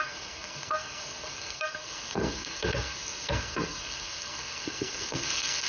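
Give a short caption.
Chopped tripe frying in a pan with onion and butter for dulet, sizzling, while a spoon knocks and scrapes against the pan as it is stirred.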